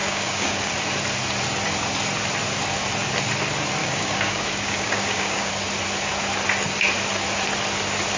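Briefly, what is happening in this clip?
Gram-flour pakoras deep-frying in hot oil in a wok: a steady sizzle and bubbling. A few light clicks come from the utensil against the pan as the pakoras are turned.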